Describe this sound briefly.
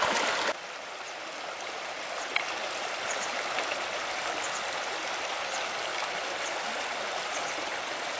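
Shallow river water running over stones, a steady rushing.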